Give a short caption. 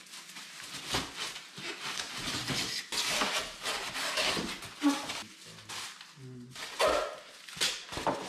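A large cardboard appliance box being cut open and unpacked, with its plastic wrapping being peeled off: irregular scraping and rustling of cardboard and plastic, broken by occasional knocks.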